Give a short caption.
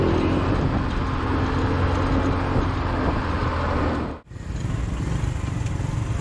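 Motorcycle running steadily while being ridden, with its engine rumble mixed with wind and road noise, in several segments broken by brief sudden gaps.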